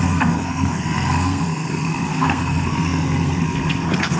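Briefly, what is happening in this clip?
JCB backhoe loader's diesel engine running steadily, with repeated sharp clanks and knocks as the backhoe bucket and arm scrape and strike the ground.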